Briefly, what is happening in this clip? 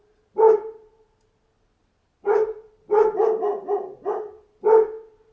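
Dogs barking in short bursts.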